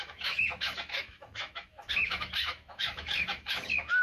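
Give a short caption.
Chukar partridges calling.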